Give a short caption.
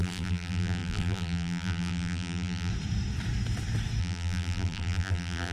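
Open-air ambience with a steady low rumble.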